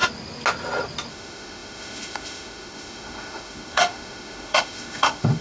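Metal serving spoon clinking against a metal pot and plates as cooked rice is scooped and knocked off onto the plates: about six sharp clinks, the loudest a little past three and a half seconds in.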